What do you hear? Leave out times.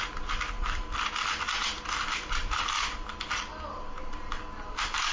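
FangShi ShuangRen 3x3 speed cube turned rapidly by hand in a timed solve: quick runs of plastic clicks and clacks as its layers snap round.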